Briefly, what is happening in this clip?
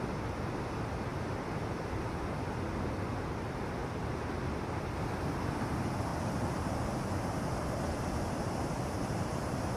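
Large river weir in high flow: water rushing through the open weir gates and tumbling down the apron as white water, a steady, even rush with no let-up.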